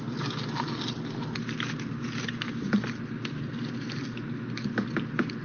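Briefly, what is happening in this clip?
Crunching and crackling of a thin, crisp snack being bitten and chewed close to the microphone.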